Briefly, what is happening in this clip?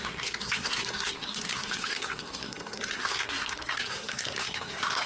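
Water splashing and sloshing in a steel bowl as hands wash a raw duck carcass, with many small wet clicks and splashes.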